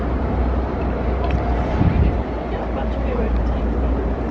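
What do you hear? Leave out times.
Train running along the track: a steady low rumble.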